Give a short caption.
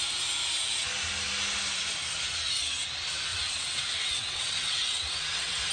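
Handheld electric angle grinder grinding the edges of steel knife blades.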